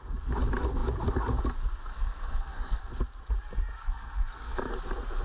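Body-worn camera jostled as the player moves, giving heavy low thumping and rumble from footsteps and handling, with scattered sharp clicks of airsoft guns firing.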